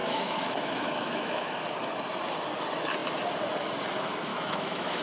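Steady outdoor ambience with faint wavering tones and a few scattered light clicks and ticks.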